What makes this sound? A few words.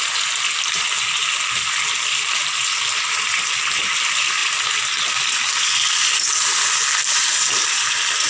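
frying meat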